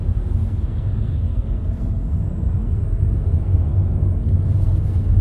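Car driving, heard from inside the cabin: a steady low rumble of engine and tyre road noise.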